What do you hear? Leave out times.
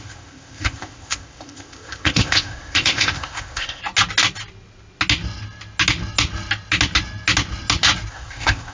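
Hand chisel work in a pine board: a claw hammer tapping a steel chisel.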